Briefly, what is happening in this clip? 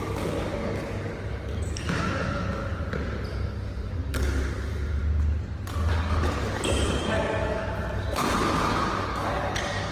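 Badminton rackets striking the shuttlecock again and again in sharp cracks during doubles rallies, with occasional shoe squeaks on the court floor and players' voices between shots, echoing in a large hall.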